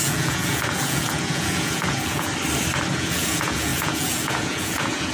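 Flat paintbrush being stroked over a rough wooden plank, with about ten light, irregular ticks over a steady background hiss.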